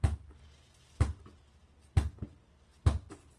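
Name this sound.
ball bouncing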